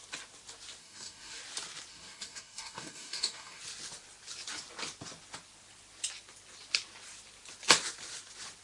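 Fingers and fingernails scratching and picking at packing tape on a cardboard box, with scattered small clicks and a sharper crackle near the end.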